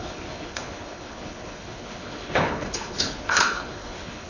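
Small metal clicks and a brief scrape from a screwdriver and a small screw working at the terminals of a magnetic starter: one faint click near the start, then a quick cluster of sharper clicks and a short scrape past the middle.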